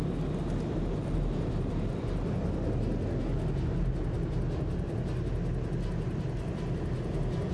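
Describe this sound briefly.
Car wash tunnel machinery heard from inside the car's cabin: a steady low rumble of the spinning cloth brushes and equipment.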